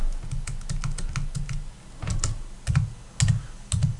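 Typing on a computer keyboard: a run of irregular keystroke clicks, with a few heavier key thumps in the second half.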